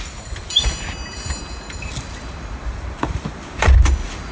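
A door shuts with one loud thud about four seconds in. Faint high bird chirps, a few light clicks and a low outdoor rumble run under it.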